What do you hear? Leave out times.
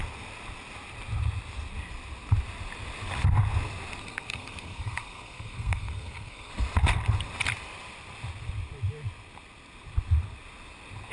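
Rushing whitewater of a river in flood, heard from a kayak.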